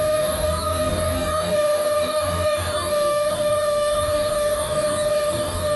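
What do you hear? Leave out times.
FPV quadcopter's brushless motors and propellers whining at a steady throttle, the pitch sagging slightly, with rushing air underneath as heard from the onboard camera.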